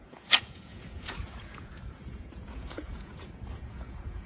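A sharp click from a spinning reel as it is worked during a cast and spinner retrieve, the loudest about half a second in and a smaller one about two and a half seconds in, over a faint low rumble of wind.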